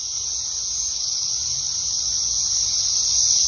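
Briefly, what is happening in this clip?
Dense chorus of cicadas in a tree.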